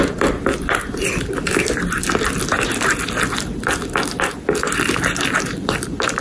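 Wooden craft stick stirring and mashing a wet, gummy paste of soaked wafer paper in a small bowl: soft squelching with irregular clicks and taps of the stick against the bowl.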